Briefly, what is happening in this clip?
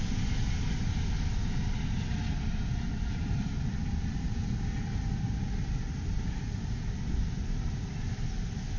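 Wind rumbling on the microphone, a steady low buffeting over a faint outdoor hiss.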